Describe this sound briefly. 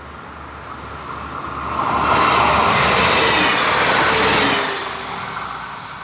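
Passenger train passing over a level crossing at speed.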